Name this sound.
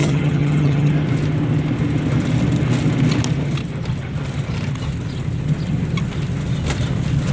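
vehicle engine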